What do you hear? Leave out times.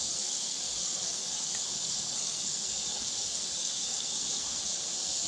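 Steady, high-pitched chorus of insects, unbroken and even in level.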